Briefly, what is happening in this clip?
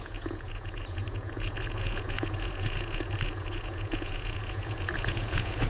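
Electric kick scooter ride noise: low wind rumble on the microphone and road noise, with scattered clicks and rattles over the pavement.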